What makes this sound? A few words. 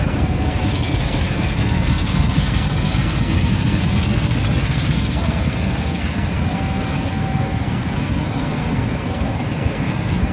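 diesel locomotive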